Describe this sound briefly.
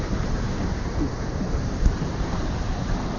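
Steady rushing noise, even and unbroken across low and high pitches.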